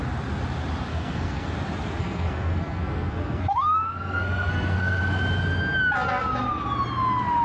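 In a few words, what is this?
fire engine siren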